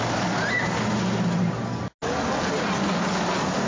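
Intamin accelerator coaster train running along its steel track, a steady rushing rumble of the wheels on the rails. The sound cuts out briefly about halfway through, then carries on.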